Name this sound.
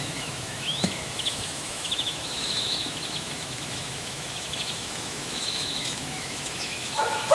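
bird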